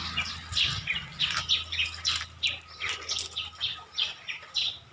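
Small birds chirping: a faint, busy run of short, quick chirps, each sliding downward in pitch, several a second.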